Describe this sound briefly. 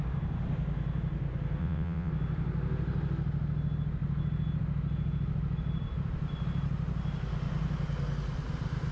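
Motorcycle engine running with a steady low note, heard from the rider's seat with wind and road noise, as the bike pulls away and cruises.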